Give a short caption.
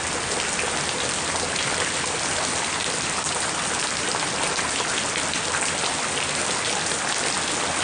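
Heavy rain falling steadily, with many individual drops ticking sharply on a surface.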